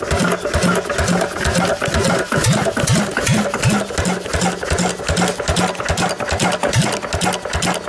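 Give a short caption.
McDonald Super Diesel crude-oil stationary engine, a single-cylinder semi-diesel, running steadily with an even, rapid rhythmic beat.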